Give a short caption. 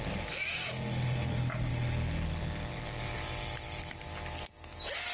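Electric drill running, its bit widening a small hole in a Speakon connector. There is a steady motor hum.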